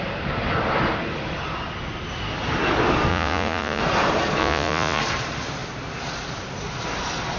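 Jet engine noise from a Dassault Falcon 8X business jet's three turbofans: a steady rush with a faint whine. It swells to its loudest around the middle and eases off near the end.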